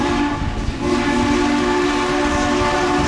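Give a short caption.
The steam whistle of 2-8-2 Mikado locomotive No. 30, sounding a chord of several notes in two long blasts.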